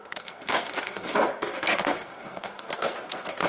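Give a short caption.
Stiff clear plastic blister tray crinkling and crackling as the sticky tape holding it shut is undone and pulled off, in irregular spurts. One sharp click.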